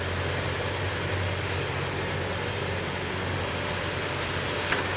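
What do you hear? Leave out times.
Hitachi 870 LCR demolition excavator's six-cylinder Isuzu diesel engine working steadily under load, its hydraulics driving the crusher.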